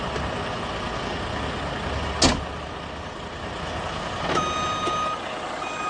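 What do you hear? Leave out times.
Volvo semi-tractor's diesel engine running while it backs under a trailer.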